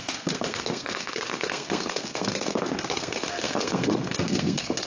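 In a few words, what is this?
paintball marker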